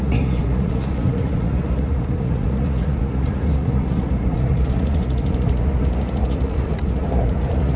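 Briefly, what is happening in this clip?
Electrostar electric train running at speed, heard from inside the carriage: a steady rumble of wheels on the rails with a faint steady hum and scattered small clicks.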